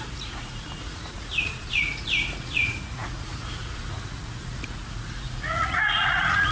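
Domestic birds calling faintly: four short falling chirps about one and a half seconds in, then a louder, longer chattering call from about five and a half seconds in.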